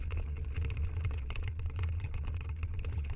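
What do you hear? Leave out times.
Can-Am Outlander 1000 XT-P ATV's V-twin engine running steadily under way, a deep even drone with no breaks or big changes in speed.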